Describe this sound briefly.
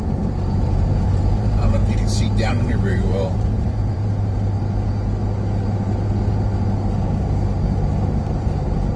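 Car engine and road noise heard from inside the cabin while driving: a steady low drone.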